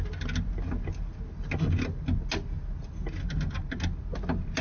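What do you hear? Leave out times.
Side window frame strip being worked out of a Fiat 126 door: scattered clicks, knocks and scrapes.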